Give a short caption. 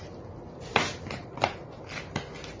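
Irregular light clicks and taps of eating utensils against dishes and plastic takeout containers as food is served out, with some rustling in between.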